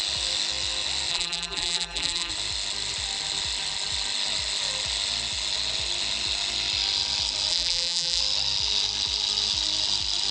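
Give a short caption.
Opened household gas compressor, an electromagnetic diaphragm pump, running at speed on direct power: its armature vibrates between the two coils to drive the diaphragm, giving a loud, steady mechanical buzz and rattle.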